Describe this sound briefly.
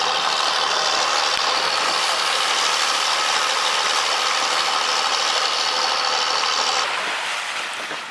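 Ferry's engine running steadily, heard on board, with an even whine over the noise.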